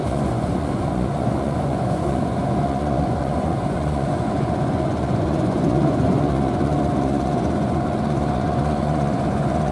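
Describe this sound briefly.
A fishing boat's engine running steadily under way, holding an even pitch.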